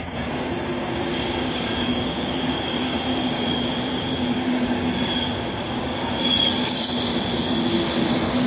S Friedrichstraße, Mitte, Berlin, Deutschland - S Friedrichstraße track 2, Berlin - train passing
S Friedrichstraße track 2, Berlin - train passing. [I used the Hi-MD-recorder Sony MZ-NH900 with external microphone Beyerdynamic MCE 82]